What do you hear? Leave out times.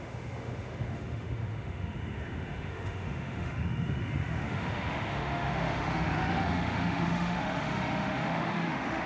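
City street traffic.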